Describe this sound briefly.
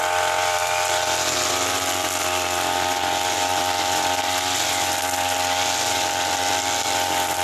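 UM328 brushcutter engine running steadily at high speed, a continuous drone, as its 2.4 mm nylon line cuts grass down to the ground.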